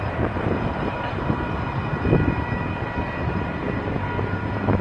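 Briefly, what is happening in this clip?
Steady hum of a diesel locomotive's engine out of view.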